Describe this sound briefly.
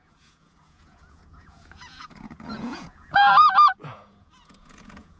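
Hand-blown goose call giving two short wavering two-note honks.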